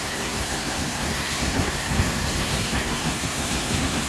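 Spinning wheels of a fireworks castle, driven by burning fountain fireworks, giving a steady, loud hiss with a rough crackle underneath.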